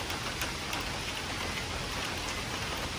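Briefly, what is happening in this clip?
Steady summer rain falling: an even hiss with scattered drop taps.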